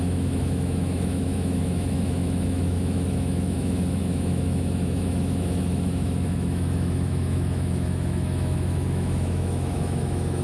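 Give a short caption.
Sonex light aircraft's piston engine and propeller in cruise, a steady drone heard from inside the cockpit.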